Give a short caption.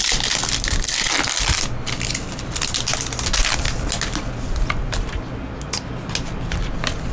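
Foil trading-card pack wrapper being torn open and crinkled by hand.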